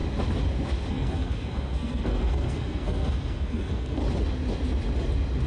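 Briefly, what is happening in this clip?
JR Kyushu KiHa 147 diesel railcar under way, heard from inside the carriage: a steady deep rumble of engine and running gear, with wheels clicking over rail joints.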